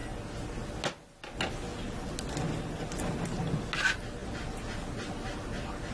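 A few sharp clicks and clinks from a metal spoon and a rotisserie spit being handled on a plastic cutting board. The loudest comes about a second in and a pair near four seconds, over a low steady hum.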